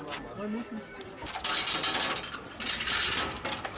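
Heavy steel chain rattling and clinking as it is hauled by hand through a metal guide on a hand-pulled river ferry, in two bursts, the first about one and a half seconds in and a shorter one about three seconds in.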